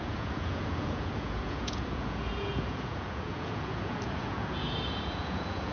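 Steady ambient noise with a low rumble, of the kind that road traffic makes, and two faint clicks, about two and four seconds in.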